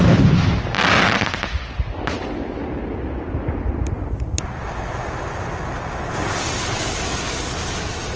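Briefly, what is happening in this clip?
A lit skyrocket fizzes.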